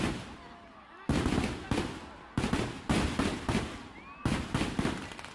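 Firecrackers packed into a burning Ravana effigy going off in an irregular string of loud bangs, roughly one every half second, each fading out before the next.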